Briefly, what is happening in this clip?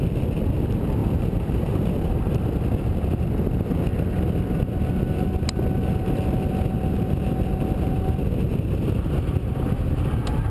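Locost race car's engine running hard at racing revs, heard on board in the open cockpit over a steady rush of wind and road noise; its note rises slowly several times as it pulls through the gears.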